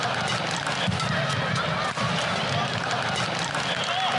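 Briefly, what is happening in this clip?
Badminton rally: a string of sharp, irregular racket hits on the shuttlecock, with shoe squeaks and footfalls on the court mat over a low arena crowd murmur.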